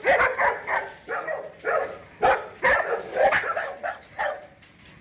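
Caged dogs barking in quick succession, about a dozen short, sharp barks that stop about a second before the end.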